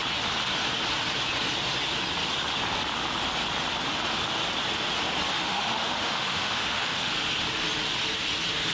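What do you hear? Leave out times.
Steady, dense chatter of a large flock of roosting birds in roadside trees, with passing vehicle engines underneath.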